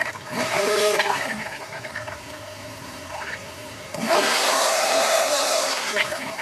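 BMW E36 323i's 2.5-litre straight-six idling, revved up by hand at the throttle: a short blip about half a second in, then a longer rev held for about two seconds from about four seconds in, dropping back to idle. The engine is being run and revved to bleed air out of the cooling system after the coolant was refilled.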